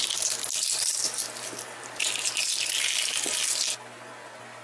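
Shell of a hard-boiled egg crackling and crinkling as it is peeled off by hand, in two spells of quick crackles that stop about four seconds in once the egg is bare.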